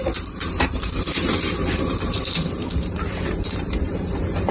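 Cumin seeds, dried red chillies and freshly added asafoetida sizzling and crackling in hot oil in a kadai as a tadka (tempering). The small pops are thickest for the first three seconds or so, then thin out.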